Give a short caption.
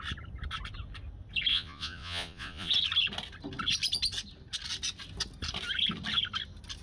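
Several budgerigars chattering and chirping in a rapid, continuous twitter.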